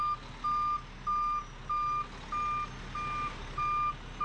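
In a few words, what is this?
backup alarm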